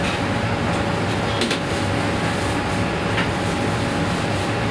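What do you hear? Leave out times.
Steady whoosh of commercial kitchen ventilation with a constant faint hum, and a few light clicks of utensils.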